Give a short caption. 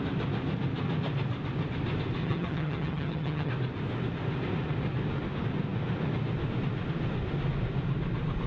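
Three-cylinder Peppercorn A1 Pacific steam locomotive 60163 Tornado working hard as it passes close beneath.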